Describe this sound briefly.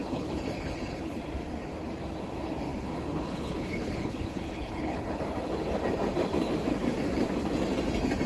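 Freight train of loaded tank cars rolling past close by.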